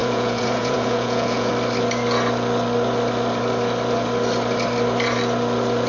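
Drill press running steadily with a steady hum while a file is held against the spinning nose of a swaged bullet, smoothing its point; the file scrapes continuously, a little louder three times.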